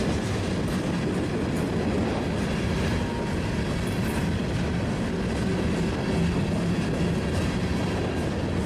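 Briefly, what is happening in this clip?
Freight cars of a Union Pacific manifest train rolling past at close range, a steady loud rumble of wheels on the rails.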